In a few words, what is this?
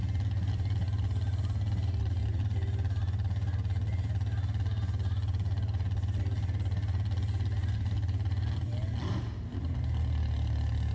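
truck engine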